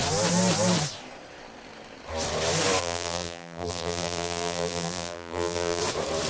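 String trimmer cutting grass, its motor rising and falling in speed. It eases off for about a second around a second in, and briefly twice more later.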